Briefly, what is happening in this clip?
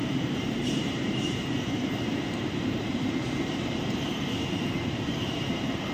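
Steady low rumble of airport background noise on an open-air terminal walkway, with a faint high whine above it.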